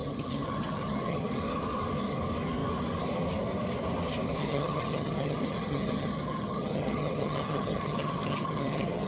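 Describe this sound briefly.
Long-handled propane torch burning steadily.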